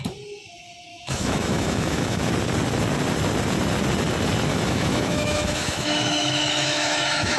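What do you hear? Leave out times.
CNC panel drilling and milling machine starting a machining cycle.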